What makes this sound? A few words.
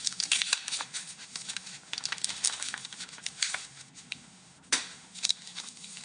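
paper wrapper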